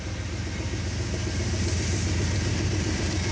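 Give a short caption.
CSX freight train's GE diesel locomotives running with a steady low rumble, and the locomotive air horn sounding two long chords.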